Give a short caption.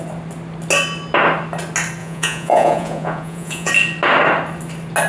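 Spoon and metal mixing bowl clinking against a small glass jar as dry spice rub is transferred into the jar: a string of irregular sharp clinks and taps, some with a short ringing.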